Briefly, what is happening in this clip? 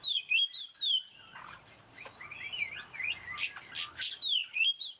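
Wild forest birds chirping and calling in short, quick phrases.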